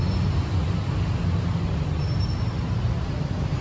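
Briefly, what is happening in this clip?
Steady city street traffic noise: a continuous low rumble of passing cars and buses.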